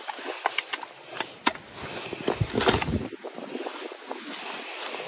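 A digging spade cutting through pasture turf and soil to free a plug, a faint rustling scrape with a few short knocks.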